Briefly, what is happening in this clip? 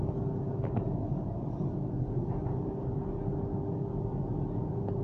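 Steady low rumble and hum of a moving public-transport vehicle heard from inside the passenger cabin, with a few faint clicks and rattles.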